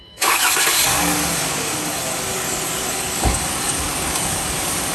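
Ram ProMaster van engine starting, flaring briefly and settling to a steady idle, heard with the hood open. A single low thump comes about three and a half seconds in.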